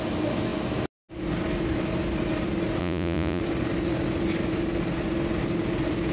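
Steady hum and whir of workshop machinery, an electric motor running with a constant low tone. It drops out for a moment about a second in, then carries on unchanged.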